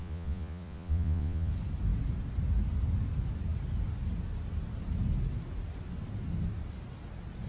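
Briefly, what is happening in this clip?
Steady rain with thunder.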